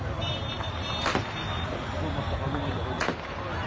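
Two sharp bangs, about two seconds apart, over the steady din of a crowded street with voices and vehicles.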